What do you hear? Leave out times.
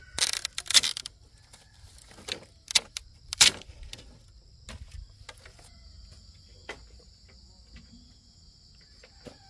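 Bamboo pole being struck.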